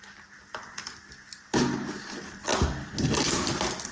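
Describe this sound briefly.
Plastic trading-card pack wrapper crinkling, and cards being handled.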